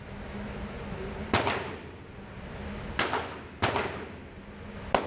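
Four gunshots on an indoor firing range, irregularly spaced, each with a short echoing tail. A steady low hum runs underneath.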